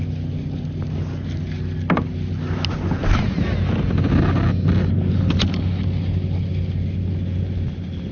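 Steady low engine hum that eases off near the end, with a few sharp clicks and knocks in the middle.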